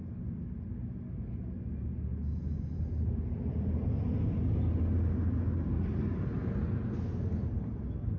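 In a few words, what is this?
vehicle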